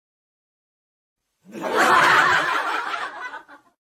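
A burst of laughter, starting nearly two seconds in and lasting about two seconds before fading out.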